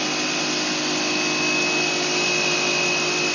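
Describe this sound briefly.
Pressure washer running steadily with a high whine, its spray hitting concrete.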